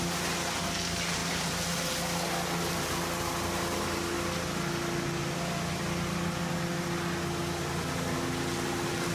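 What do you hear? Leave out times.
Wood sawdust machine (electric wood crusher with blower and cyclone) running steadily with a constant hum, with brief harsher bursts here and there as scrap boards and pallet wood are fed in and ground.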